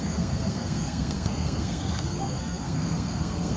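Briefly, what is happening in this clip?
Steady high-pitched insect chorus, with a fine rapid pulsing in its highest band, over a low steady rumble.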